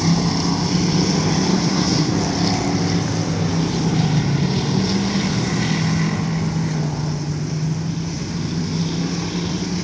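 Dirt-track stock car engines running at speed around the oval, loudest as cars pass close at the start and easing slightly later on.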